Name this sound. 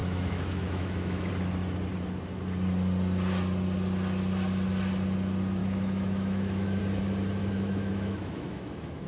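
truck engine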